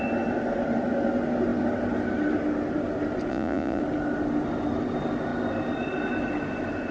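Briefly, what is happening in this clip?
Electric Matterhorn Gotthard Bahn train running on its line, a steady whine of several held tones with a high-pitched tone above them.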